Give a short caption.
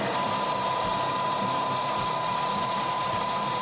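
Thermomix food processor running, its blades blending a garlic and almond cream while olive oil goes in a thin stream to emulsify it like an aioli.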